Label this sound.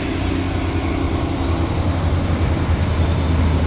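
diesel locomotive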